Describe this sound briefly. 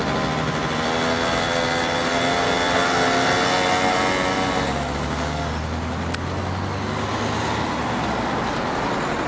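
Traffic going past on a road.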